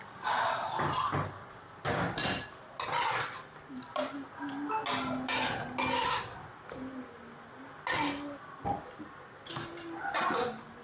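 Metal ladle clanking and scraping against a steel wok while vegetables are stir-fried, in irregular strikes, with occasional clinks of cutlery on plates.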